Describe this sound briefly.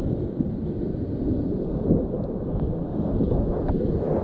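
Whitewater rapids rushing loudly around a kayak, a dense, muffled rumble close to the water, with splashes from paddle strokes and water hitting the boat.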